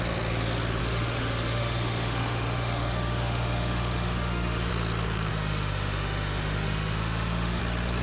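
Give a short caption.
Sonalika DI 745 III tractor's three-cylinder diesel engine running steadily under heavy load while towing a trolley heaped with sand.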